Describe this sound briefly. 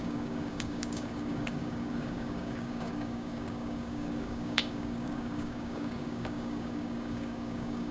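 Steady low mechanical hum, like a ventilation fan, with a few sharp clicks and knocks scattered through as a hot hard-candy mass is thrown over a steel candy hook and pulled by hand.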